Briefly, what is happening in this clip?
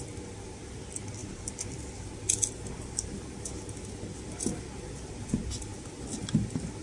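A screwdriver clinking and scraping against the screws and metal joint of a plastic security-camera wall bracket, with scattered clicks and taps of hard plastic parts being handled.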